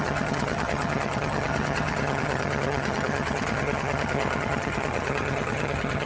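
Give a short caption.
Single-cylinder diesel engine of a Kubota two-wheel walking tractor running steadily as the tractor drives along, with a fast, even chugging beat.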